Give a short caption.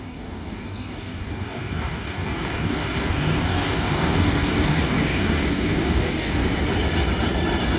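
Freight train passing through.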